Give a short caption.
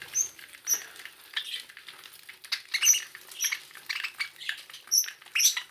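Young budgerigars chirping in short high peeps while feeding together at a seed dish, over quick clicking and pattering from beaks pecking at the seed.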